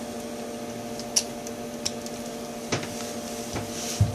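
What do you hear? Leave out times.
Steady low electrical hum, with a few faint clicks and a soft thump from a smartphone being handled.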